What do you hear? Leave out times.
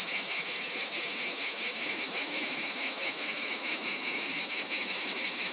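Dense, steady chorus of trilling insects, a continuous high-pitched buzz of very rapid pulses.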